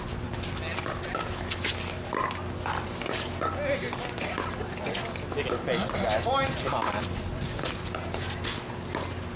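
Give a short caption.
Pickleball paddles striking a hard plastic ball in doubles rallies: a long run of sharp pops at irregular spacing, with voices murmuring behind.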